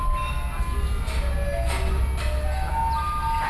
岳明國小, Su'ao Township - In front of the primary school
In front of the primary school, Hot weather, Traffic Sound, Birdsong sound, Small village, Garbage Truck, Sound from Builders Construction